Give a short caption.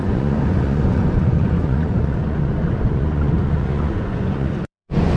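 Rough sea surging against a boulder shore, with wind buffeting the microphone: a steady wash of noise, heaviest in the deep range.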